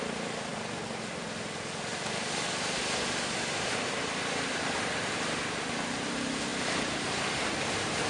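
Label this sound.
ocean waves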